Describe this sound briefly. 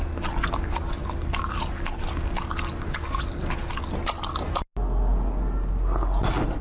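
Close-miked biting and chewing of novelty sweets, many sharp clicks in quick succession. The first is a green ball-shaped sweet.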